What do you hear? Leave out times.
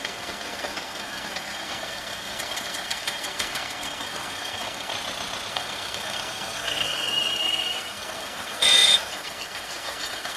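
Engines of old tractors running as they drive past one after another: a steady, rapid knocking putter.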